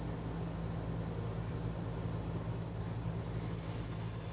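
A high, steady insect chorus buzzing, swelling louder over the last couple of seconds, over a steady low hum.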